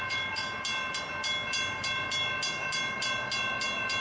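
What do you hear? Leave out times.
Railroad grade crossing bell ringing with steady, evenly spaced strokes.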